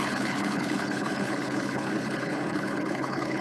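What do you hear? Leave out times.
International Harvester TD-18 crawler tractor's six-cylinder diesel engine running steadily, freshly started in the cold.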